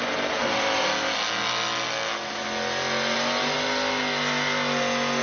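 Gasser drag car's engine revving high and held during a burnout, rear tires spinning in smoke. The pitch sags briefly about two seconds in, then climbs back.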